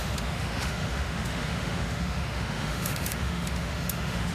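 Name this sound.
broken glass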